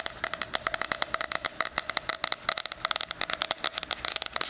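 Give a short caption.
Fingers tapping and scratching rapidly on the hard cover of a spiral-bound planner, right up against a binaural microphone.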